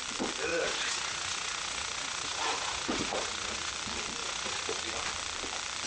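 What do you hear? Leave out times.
A few soft thuds and shuffles of people stepping and moving on foam floor mats, with faint low voices in between, over a steady hiss.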